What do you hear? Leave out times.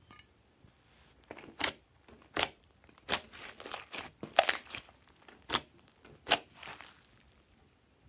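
Glossy slime being kneaded, pressed and stretched by hand, giving irregular sharp pops and crackles of trapped air with sticky squishing.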